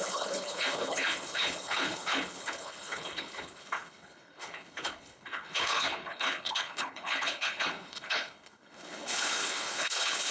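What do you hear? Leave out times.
Water rushing out through the opened relief valve of a hand pressure-test pump back into its tank, letting the pressure off a water line that has just passed its leak test.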